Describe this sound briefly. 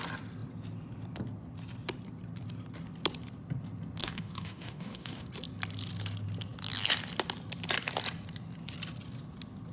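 Thin plastic wrapper being peeled and torn off a toy surprise ball, crinkling and crackling in irregular bursts.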